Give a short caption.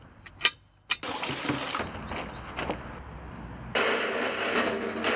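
A rapid string of short handling and tool noises, rubbing and scraping, each snatch starting and stopping suddenly.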